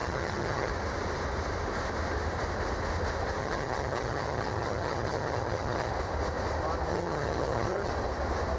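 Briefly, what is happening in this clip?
Freight cars rolling past: a loud, steady rumble of steel wheels on rail, with clickety-clack over the rail joints.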